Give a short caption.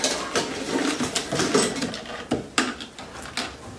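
Puppy scrabbling on a plastic aerobic step, its claws scratching and tapping the surface while hands rub and pat its fur.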